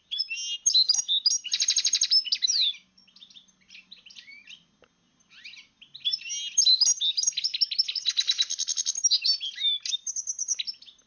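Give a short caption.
European goldfinch × red siskin hybrid singing: long phrases of rapid twittering notes and fast trills, four phrases with short pauses between them.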